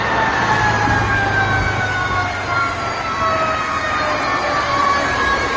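Distant fire truck siren, a long tone slowly falling in pitch as the tower ladder truck approaches, over the rush of passing highway traffic.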